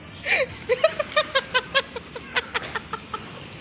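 A small child's high voice: a short rising-and-falling squeal about half a second in, then a quick run of short giggles, about five a second, fading out near the end.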